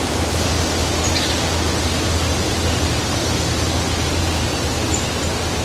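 Forest ambience: a steady, even rushing noise, with a couple of faint, high bird chirps about a second in and again about five seconds in.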